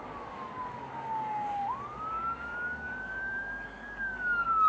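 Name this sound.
siren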